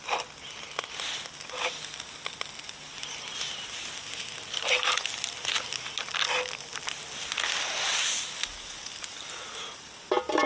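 A campfire crackling, with scattered light clicks and knocks as a pizza is lowered into a cast-iron Dutch oven. Near the end the heavy cast-iron lid clanks onto the pot in a quick run of ringing knocks, the loudest sound.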